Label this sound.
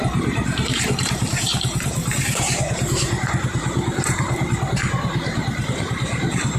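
motorcycle engine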